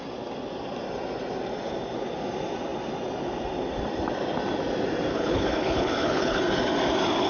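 Gas camp stove burner running with a steady rushing hiss, growing gradually louder toward the end.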